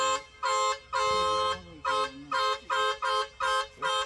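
Truck horn honking over and over at a wild elephant beside the road: two longer blasts, then a fast run of short toots, about three a second.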